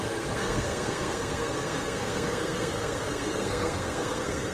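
BRS 3000T titanium canister stove burning on high, its gas flame giving a steady hiss.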